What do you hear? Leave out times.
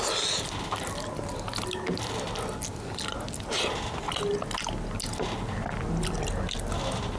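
Close-miked eating of biryani rice and curried chicken by hand: steady wet chewing with many sharp, irregular mouth clicks.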